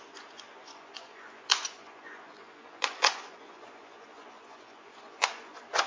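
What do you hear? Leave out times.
Small hand screwdriver and screws clicking and tapping against a laptop's plastic bottom case as the screws are fastened.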